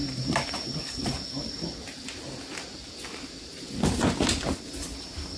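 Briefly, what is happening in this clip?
Kittens scuffling and tumbling on a concrete floor.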